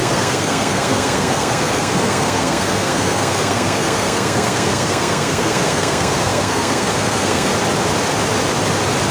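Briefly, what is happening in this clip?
Fast-flowing mountain stream rushing over boulders: a steady, unbroken rush of water.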